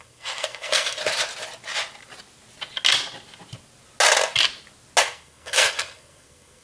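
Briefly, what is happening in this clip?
Plastic Technic-style construction pieces from a knockoff LEGO set being handled and fitted together: scattered sharp clicks and snaps.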